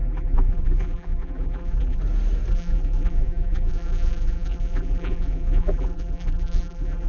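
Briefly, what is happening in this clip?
Jeep engine running with a steady low rumble, with scattered small knocks and clicks.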